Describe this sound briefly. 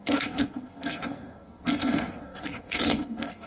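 Handling noise from a small die-cast toy car: irregular clicks, taps and rustling scrapes as fingers turn the car over and grip its metal body and plastic wheels.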